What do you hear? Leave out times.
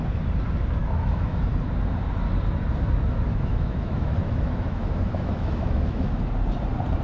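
Steady low rumble of city street traffic.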